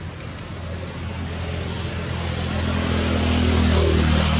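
A motor vehicle's engine humming, growing steadily louder to a peak near the end as it approaches.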